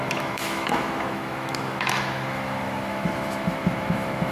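A few light taps and clicks of a whiteboard marker being handled and set against the board, over a steady low room hum.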